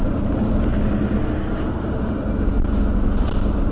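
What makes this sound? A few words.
bus engine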